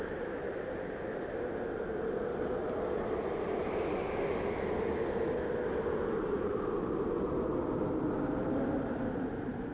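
A steady rushing, rumbling noise that swells slowly and then fades out near the end.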